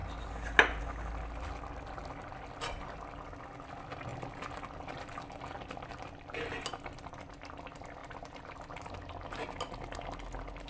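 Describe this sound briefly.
Black-eyed pea (rongi) curry bubbling in a steel pan, with a few sharp clinks of a metal ladle against the pan.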